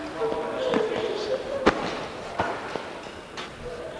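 Indistinct voices without clear words, with a few sharp knocks. The loudest knock comes about two seconds in.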